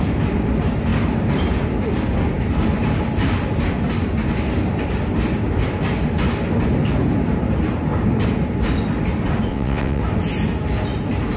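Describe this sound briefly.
Indian Railways freight train of covered wagons rolling past at speed.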